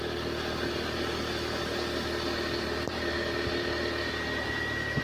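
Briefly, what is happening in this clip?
Steady hum of a motor vehicle's engine running at an even speed.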